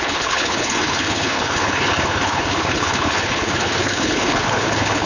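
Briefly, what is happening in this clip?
Harbor Freight 11 HP single-cylinder gas engine being pull-started: a first burst of noise, a brief lull.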